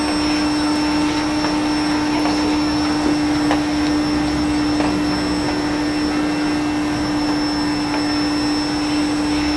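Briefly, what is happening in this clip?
A steady electrical hum, one even tone held throughout, with a few faint sharp ticks.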